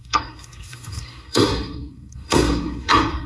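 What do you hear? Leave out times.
Socket ratchet and steel hand tools working on a car's lower control arm through bolt.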